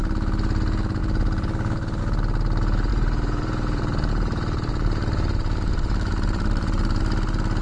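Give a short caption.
Small outrigger fishing boat's engine running steadily as it motors through choppy water, with wind and waves splashing around the hull.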